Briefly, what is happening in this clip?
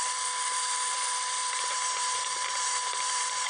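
Henry HVR200 vacuum cleaner running with a brush attachment on its hose: a steady high whine over a rushing hiss of suction, with a few faint ticks as the brush moves over a ridged plastic lid.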